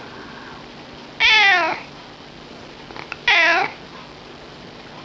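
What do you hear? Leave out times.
Domestic cat meowing.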